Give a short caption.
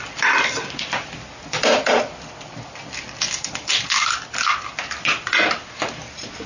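Eggs being cracked and handled over earthenware bowls, with a spoon clinking against the ceramic. The sound is a long series of irregular sharp clicks and knocks, some with a short ring.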